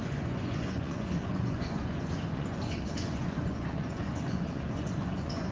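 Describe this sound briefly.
Bathroom sink tap running, a steady stream of water splashing into the ceramic basin.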